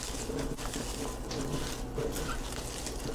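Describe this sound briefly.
Hands mixing and rubbing thinly sliced raw bok choy, grapes and radishes with salt and lime juice: irregular crackling and crunching of the wet, crisp leaves and slices.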